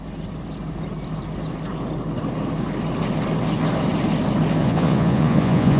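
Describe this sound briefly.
Class 47 diesel locomotive's Sulzer twelve-cylinder engine working under power as it approaches.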